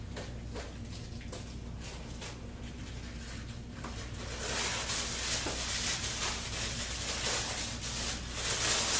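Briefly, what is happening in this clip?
Self-adhesive carpet squares being handled: scattered light taps and rustles.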